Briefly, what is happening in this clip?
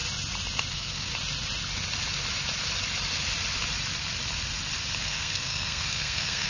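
Red snapper sizzling in hot oil in a metal wok, a steady sizzle.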